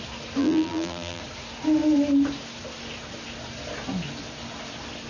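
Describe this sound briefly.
A woman humming a few short wordless notes over a steady hiss.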